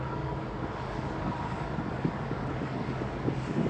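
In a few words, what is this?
train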